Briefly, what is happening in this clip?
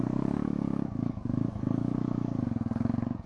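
Modified TVS Apache RTR 160's single-cylinder engine running under load as the dirt bike is ridden off-road.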